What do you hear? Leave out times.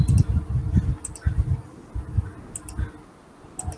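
Scattered computer mouse clicks with irregular soft low knocks of desk handling, heard over a video-call microphone.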